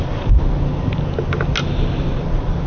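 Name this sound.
shotgun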